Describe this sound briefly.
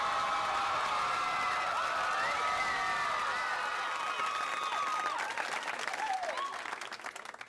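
Studio audience cheering, whooping and applauding for a guest-star entrance.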